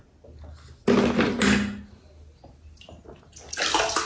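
Water splashing and dripping as toy cars are dipped into and lifted out of a shallow tub of water, with a sudden loud splash about half a second in and water streaming off a toy near the end.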